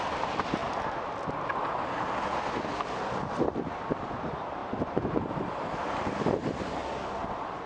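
City street traffic noise, a steady hum of cars on the road, with irregular low buffeting from wind on the microphone about halfway through.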